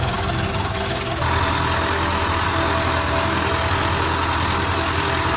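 David Brown 990 tractor's four-cylinder diesel engine running steadily. About a second and a half in the sound changes abruptly and gets brighter, as the tractor is driven along a gravel forest track.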